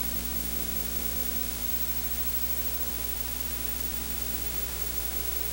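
Steady electrical mains hum with its overtones over even hiss, unchanging throughout: the empty sound track of a transferred silent home-movie film, with no game sound.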